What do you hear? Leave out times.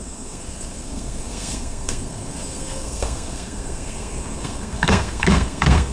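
A run of sharp clicks and knocks from handling an MP3/Bluetooth player module: a USB pen drive pushed into its socket and its push-buttons pressed, over a faint steady hiss.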